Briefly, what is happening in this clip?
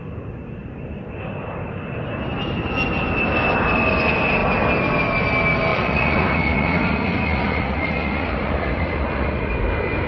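Jet airliner flying overhead.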